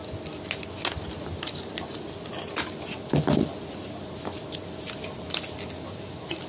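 Small clicks and scrapes of a screwdriver working a self-tapping screw into a metal jar lid that holds a plastic lamp socket. A louder run of quick clicks comes about three seconds in.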